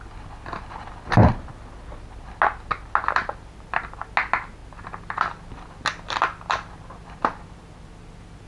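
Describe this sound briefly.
Plastic TV remote handled fast in the hands: a string of sharp plastic clicks and clacks as it is flipped, gripped and its battery compartment worked in a mock gun-style reload.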